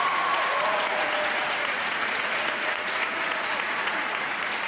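Audience applauding as a marimba piece ends, with a few long cheering calls above the clapping in the first few seconds.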